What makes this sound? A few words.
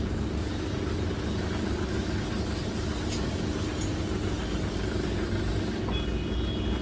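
machinery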